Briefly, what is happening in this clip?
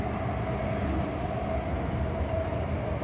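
MTR Island Line M-Train metro car running through a tunnel, heard from inside by a door: a steady rumble of wheels and running gear with held whining tones.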